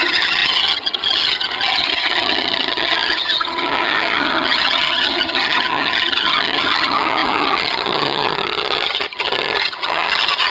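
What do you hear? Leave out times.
Radio-controlled Tamiya CC01 Pajero crawler's brushed 65-turn motor and gearbox running steadily as it drives through a puddle and along a wet trail.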